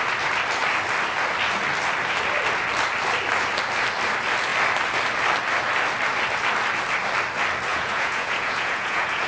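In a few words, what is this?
applause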